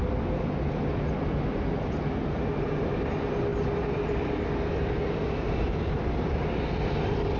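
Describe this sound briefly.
Airbus A220's Pratt & Whitney PW1500G geared turbofans running during its takeoff roll.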